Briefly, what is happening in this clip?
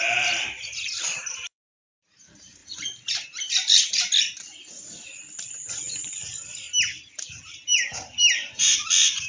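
House sparrows and common mynas chirping and calling as a flock.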